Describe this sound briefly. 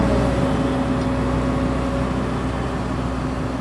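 JCB JS220 excavator's diesel engine running steadily with a low hum.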